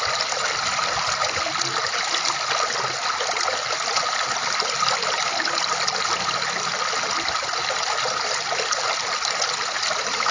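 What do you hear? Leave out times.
Shallow stream running over rocks: a steady rushing and babbling of water.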